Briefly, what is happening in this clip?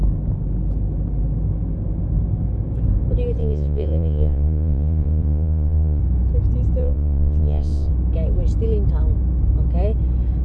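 Car engine and road noise heard from inside the cabin.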